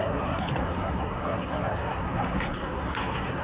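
Steady outdoor background noise at a track meet with faint, distant voices, and a single sharp click a little after two and a half seconds in.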